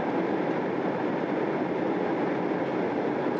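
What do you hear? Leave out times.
Steady cabin noise of a Boeing 767-300 airliner in descent, heard from a seat behind the wing.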